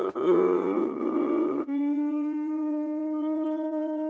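A person humming a long thinking 'hmmm'. The pitch wavers for about the first two seconds, then is held steady on one note.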